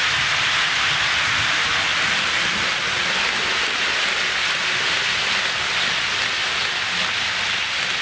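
HO scale model freight train rolling past on sectional track laid on a wooden floor: a steady rushing noise of many wheels running on the rails.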